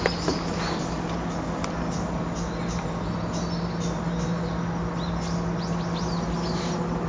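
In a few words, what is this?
birds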